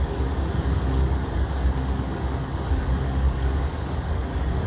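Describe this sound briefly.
Steady cabin noise of an airliner taxiing on the ground: a deep, continuous rumble from the engines at low power and the wheels rolling over the taxiway, with a fainter hum over it.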